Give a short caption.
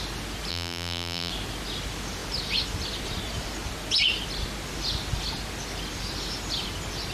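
Male house sparrow chirping.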